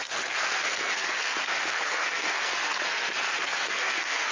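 Audience applauding, breaking out suddenly and keeping up a loud, steady clapping.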